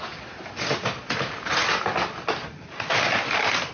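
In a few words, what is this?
paper rustling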